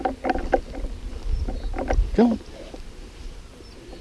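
A run of short rustles and knocks over a low rumble, from movement and wind on a body-worn camera in grass, with a man calling 'come on' about two and a half seconds in.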